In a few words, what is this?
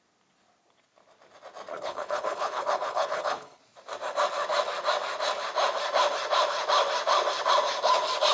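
hand saw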